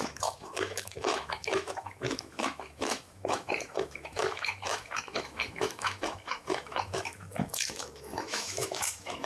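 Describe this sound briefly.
Close-miked eating sounds of a man chewing steamed and braised stingray with rice: a dense run of short wet clicks and crunches, with a few louder bites.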